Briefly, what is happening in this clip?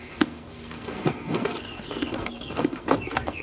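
Scattered clicks, knocks and rattles of the truck's plastic dashboard and air-conditioner housing being handled and worked loose.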